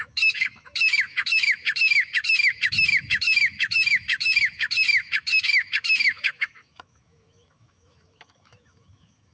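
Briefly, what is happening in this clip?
Grey francolin (teetar) calling.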